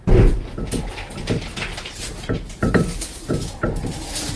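Metal clicks and knocks from a brake caliper being handled and seated over a brake disc. There is one loud knock right at the start, then lighter irregular taps, with a few brief faint squeaks.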